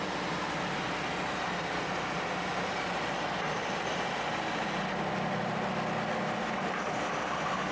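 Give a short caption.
Takeuchi FR-series mini excavator's diesel engine running steadily while its hydraulics shift the offset boom to one side and back.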